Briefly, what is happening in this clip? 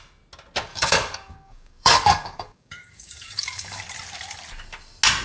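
Kitchen handling sounds: a run of clicks and knocks of pieces and utensils against a glass bowl and a steel pot.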